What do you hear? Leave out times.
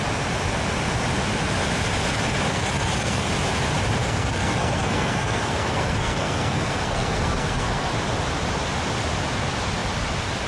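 Steady wash of sea surf and wind on a rocky shore: an even hiss over a heavier low rumble, with no distinct events.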